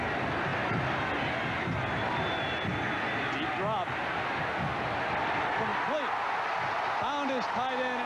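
Stadium crowd noise: a steady roar of many voices from a large football crowd, with faint voices standing out now and then.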